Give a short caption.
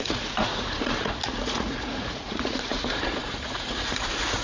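Giant Trance 29 mountain bike rolling over dry fallen leaves and rocks, with frequent knocks and rattles from the bike on the rough ground. Wind rushes over the microphone in two long swells.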